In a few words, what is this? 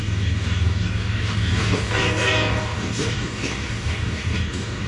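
passenger train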